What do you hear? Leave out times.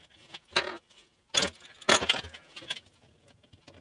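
Masking tape being pulled off the roll, torn into strips and pressed on, with spring clamps clicking into place while guitar binding is glued and taped around the edge of the top: irregular short rips and sharp clicks with quiet gaps between.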